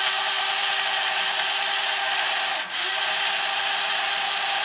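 Small countertop blender motor running steadily, blending a thin liquid mix of eggs, mayonnaise, vinegar and water, with a brief dip about two and a half seconds in.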